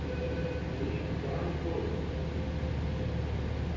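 Steady low rumble of a dually pickup's engine idling, heard from inside the cab as the truck rolls slowly into an automatic car wash bay, with a faint steady hum over it.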